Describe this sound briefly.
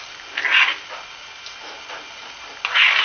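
Metal knife scraping and pressing thick ground-crackling pâté into a glass jar.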